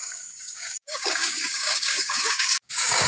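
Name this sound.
splashing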